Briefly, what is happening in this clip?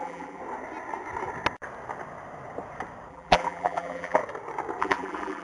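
Skateboard wheels rolling on concrete, broken by several sharp clacks of the board hitting the ground during tricks and landings.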